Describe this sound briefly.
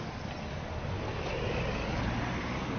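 Road traffic.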